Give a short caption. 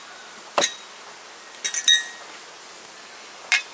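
Stainless steel pan, lid and spoon clinking together: a scatter of sharp metallic clinks.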